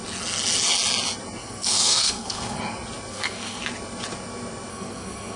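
Handling noise from fingers on a mobile phone: two short rasping rubs, the second louder and more abrupt, then a couple of light clicks.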